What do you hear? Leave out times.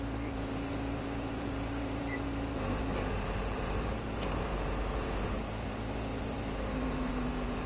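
John Deere backhoe loader's diesel engine running steadily, its pitch stepping up and down as the backhoe boom is worked. A few sharp knocks ring out over it.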